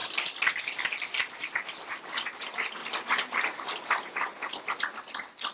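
Audience applauding: a dense patter of many hands clapping that starts at once and fades away near the end.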